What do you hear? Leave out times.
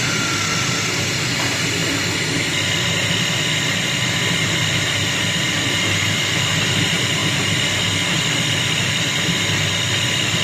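Motor-driven wood lathe running steadily, a hand chisel cutting into a spinning wooden disc and throwing off shavings.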